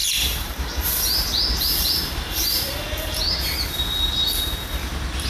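Rose-ringed parakeets chirping: short high calls, a quick run of several about one to one and a half seconds in, and one harsher, louder call just after the start, over a steady low rumble.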